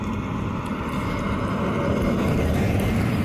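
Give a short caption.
A motor vehicle passing by.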